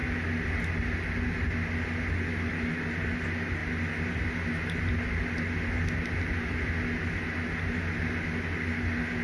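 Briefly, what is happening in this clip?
A steady low mechanical hum with an even fan-like hiss, broken by a few faint clicks.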